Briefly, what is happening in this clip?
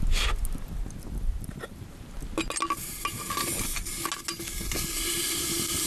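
Fire-heated stones placed with tongs into a metal milk can of marinated meat for khorkhog: a few sharp clinks of stone and tongs against the can.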